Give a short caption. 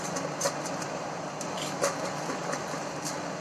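A steady low hum with a few faint clicks and taps, from food being handled in a pot.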